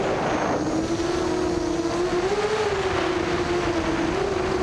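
A Bolt250 FPV mini quadcopter's brushless motors and propellers whining in flight: a steady buzz whose pitch dips and rises slightly as the throttle changes. It runs over a hiss of wind.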